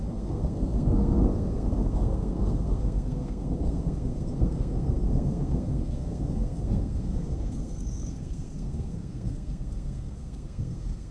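A long roll of thunder rumbling low, loudest a second or two in and slowly dying away, with rain.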